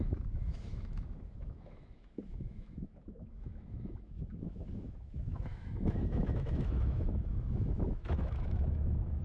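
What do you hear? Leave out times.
Fishing boat underway with wind buffeting the microphone and scattered knocks.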